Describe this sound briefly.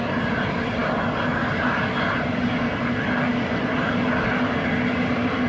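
Airbus A320neo's CFM LEAP-1A turbofans running at taxi idle.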